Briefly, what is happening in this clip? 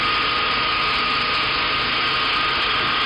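A fishing boat's engine running steadily and loudly, with a steady hum and no change in speed. The hiss of the boat's water-spray jets is mixed in with it.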